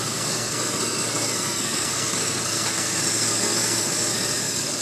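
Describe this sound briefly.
4x4 truck engine running steadily, heard from inside the cab while it drives through deep snow, with a steady low hum and hiss.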